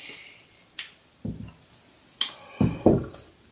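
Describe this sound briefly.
A man drinking from a 40-ounce glass bottle of malt liquor: faint swallowing and breathing.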